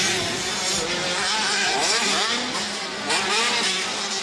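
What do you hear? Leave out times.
Several motocross motorcycles revving and accelerating around the track, their overlapping engine notes rising and falling in pitch as the riders open and close the throttle.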